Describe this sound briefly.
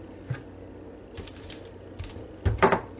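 A plastic mixing bowl being handled on a kitchen counter: a few scattered light knocks and clicks.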